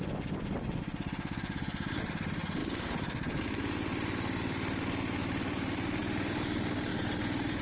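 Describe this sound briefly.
Small engine of a motorized snow tow running steadily.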